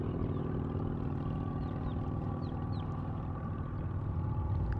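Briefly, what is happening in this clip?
A steady motor hum.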